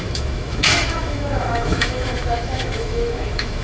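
Small plastic and metal clicks and knocks from a laptop being taken apart by hand, with one sharp snap about a second in and a few lighter ticks after it, over a low steady hum.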